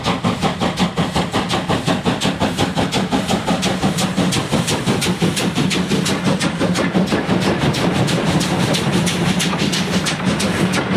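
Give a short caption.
Class 52 'Kriegslok' 2-10-0 steam locomotive working hard with a freight train: fast, even exhaust beats as it comes up and passes.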